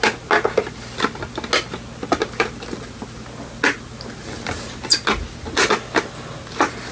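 Football helmet being handled while a plastic visor is worked into place behind the facemask: irregular sharp clicks and knocks of plastic on the helmet and facemask, the loudest a little before the end.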